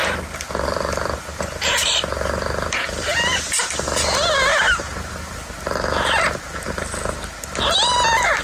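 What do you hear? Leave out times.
Newborn Ragdoll kittens mewing in many short, high squeaks that rise and fall, while they nurse, over the mother cat's steady low purr.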